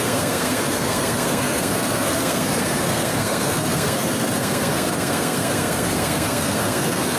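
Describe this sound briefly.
A waterfall in flood, swollen by seasonal rains, pouring over rocks: a loud, steady rush of water.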